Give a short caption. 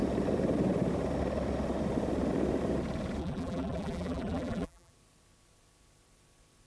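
Helicopter running steadily, heard from aboard as the camera films from the air: a dense, even rotor and engine noise with a faint steady tone.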